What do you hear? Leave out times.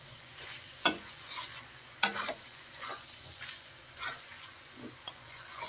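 Slotted metal spatula scraping and clinking against a metal kadhai as macaroni in tomato masala is stirred over high flame, in irregular strokes. A faint sizzle of the frying masala runs underneath.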